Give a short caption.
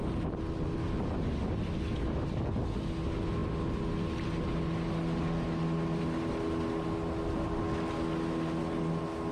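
Outboard motor of a small river boat running steadily at cruising speed, with water rushing past the hull and wind on the microphone.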